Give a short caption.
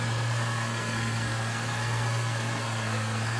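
A 1971 International Scout 800B's engine running.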